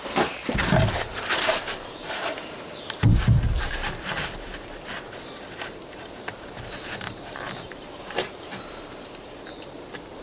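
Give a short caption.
Wooden boards being dropped and laid down on a wooden deck.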